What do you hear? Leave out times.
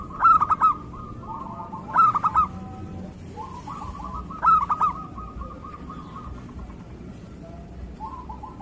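Zebra doves (perkutut) cooing over and over, about a dozen phrases.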